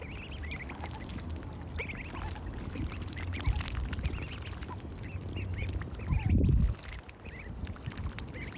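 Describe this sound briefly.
A group of three-to-four-week-old mallard ducklings squeaking and peeping with excitement while feeding on grass and seed in the water, with a few low thumps.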